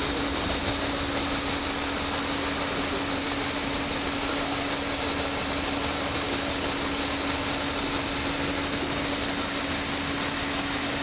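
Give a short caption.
Small electric motor driving plastic gears in a motorized Lego Technic rotating stand, making a steady whirring hum with a constant low tone.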